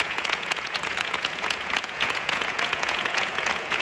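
Crowd applauding: many hands clapping densely and steadily.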